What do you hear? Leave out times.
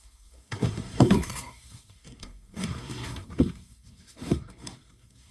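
Irregular footsteps, scuffs and knocks with a few light clinks, of someone picking their way through a cluttered room full of debris.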